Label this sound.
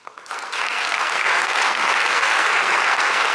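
applause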